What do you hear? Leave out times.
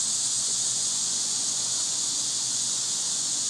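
Chorus of cicadas.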